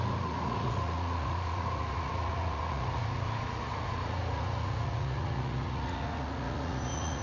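Steady low mechanical hum of a Daegu Metro Line 3 monorail train standing at the platform, with faint steady tones above it.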